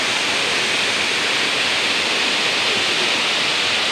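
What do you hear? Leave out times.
Steady rush of a small river waterfall spilling over a rock ledge into a pool.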